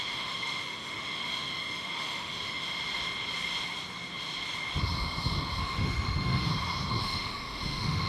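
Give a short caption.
Military jet engines running on the flight line: a steady high-pitched whine made of several held tones.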